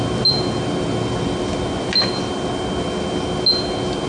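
Canon photocopier's touch-panel key beeps: three short, high beeps about a second and a half apart as its on-screen buttons are pressed, the middle one with a click, over a steady background hum.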